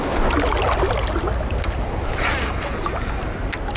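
Running river water under a steady low rumble of wind on the microphone, with two sharp clicks, one about two seconds in and a louder one near the end.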